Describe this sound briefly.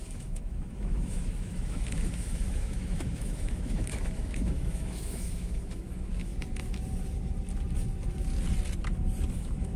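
Car cabin sound while driving slowly over a rough, potholed dirt road: a steady low rumble of engine and tyres, with scattered knocks and rattles as the car jolts over the holes.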